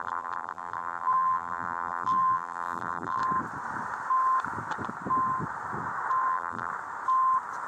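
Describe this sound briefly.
CHU Canada time signal on 3330 kHz shortwave, heard through a Degen DE1103 receiver in AM mode.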